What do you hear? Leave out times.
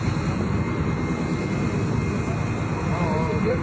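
Small portable generators running with a steady engine drone.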